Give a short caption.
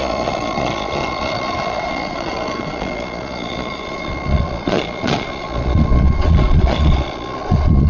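Small 5-inch gauge railbus running along the garden railway track.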